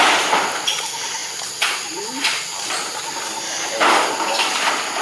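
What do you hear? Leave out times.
A few short, sharp rustling or scuffling noises.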